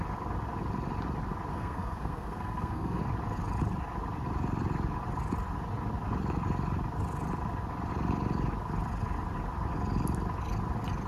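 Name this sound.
cat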